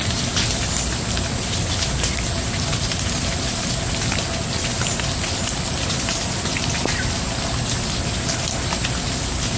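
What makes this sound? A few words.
rain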